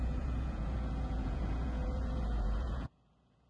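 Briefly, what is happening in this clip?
A machine's engine idling steadily, with a low, heavy undertone and a few held tones.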